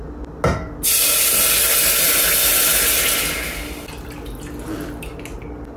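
A sharp click, then water running from a kitchen tap for about three seconds before it is turned off, followed by a few small drips and knocks.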